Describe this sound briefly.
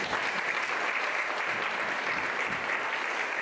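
Audience applauding in a hall.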